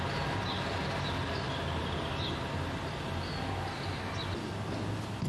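Steady low background hum with faint, short, high bird chirps repeating every second or so, and one sharp knock near the end.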